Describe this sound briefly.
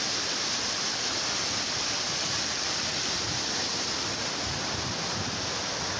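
Steady rushing of water pouring over a rocky cascade, a continuous even roar with no break.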